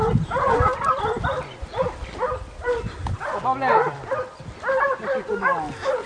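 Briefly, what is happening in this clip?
A pack of hunting hounds baying in thick brush, several voices overlapping, as they give tongue on a scent.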